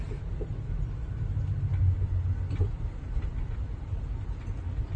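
Steady low engine rumble of a truck heard from inside its cab in slow traffic, with a few faint, irregular ticks.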